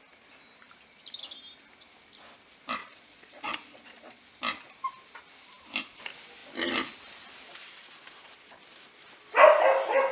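Micro piglets grunting in straw bedding: short single grunts about a second apart, then a louder, busier stretch of piglet calls near the end.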